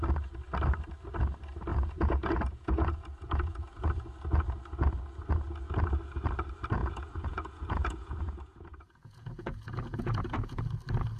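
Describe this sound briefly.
Handheld power drill driving screws into wooden framing lumber, the motor running in repeated runs with rapid ticking, to tighten and stiffen the frame.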